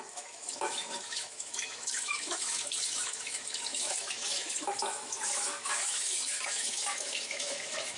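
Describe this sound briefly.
Yamada carbon steel wok being scrubbed and rinsed in a stainless steel sink with water splashing and the metal wok knocking and clattering against the sink.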